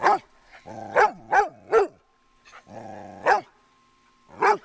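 Dog barking: about six short, sharp barks, three of them in quick succession about a second in. Lower, drawn-out sounds come just before two of the runs of barks.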